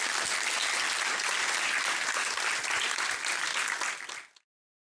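Audience applauding, a dense patter of many hands clapping, which cuts off abruptly about four and a half seconds in.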